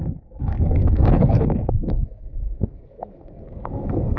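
River water sloshing and gurgling as heard by a submerged camera: muffled, with scattered sharp clicks. About four seconds in the camera comes up out of the water and the sound opens out into brighter splashing.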